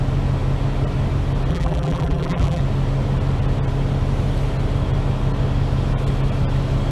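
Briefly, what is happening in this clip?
Double-decker bus idling at a standstill, heard from inside: a steady low engine hum.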